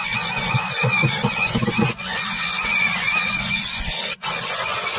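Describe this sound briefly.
DeWalt 20V cordless drill spinning a wire wheel against fiberglass, a rasping scrub over a steady high motor whine.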